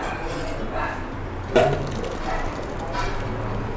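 Thick dosa batter being handled in steel pots: soft wet plops and light knocks of the vessels, with one sharper knock a little under two seconds in, under a faint voice and a low steady hum.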